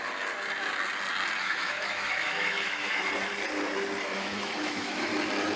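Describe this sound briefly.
Triang EM2 00-gauge model electric locomotive running on the track: a steady whirr of its motor and gears with wheel noise on the rails, the low whine drifting a little in pitch.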